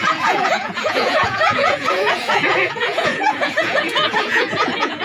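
A small crowd laughing and chattering, many voices overlapping at once.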